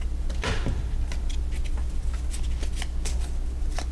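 Small Clue game cards being shuffled by hand: a run of light, quick card clicks, with one sharper snap about two-thirds of a second in.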